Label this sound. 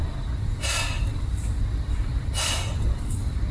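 breathing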